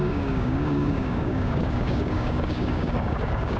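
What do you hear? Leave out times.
A 125 cc motorcycle engine held at steady high revs, with wind noise on the microphone.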